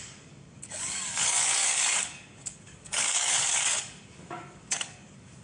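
Cordless drill-driver running in two bursts of about a second each, spinning up and driving a small screw into a metal clamp tab on a bearing sleeve. A few sharp clicks come between and after the bursts.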